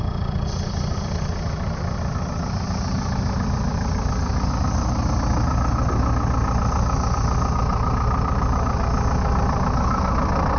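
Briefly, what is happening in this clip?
Mercedes bus diesel engine idling steadily, running its engine-driven air compressor to feed a paint spray gun.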